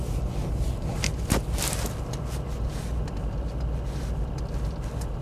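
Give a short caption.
Toyota 12H-T 4.0-litre turbo-diesel straight-six of a Land Cruiser HJ61 running as the truck drives slowly, heard from inside the cab: a steady, low, tractor-like rumble.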